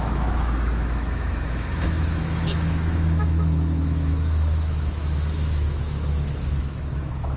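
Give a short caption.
Street traffic.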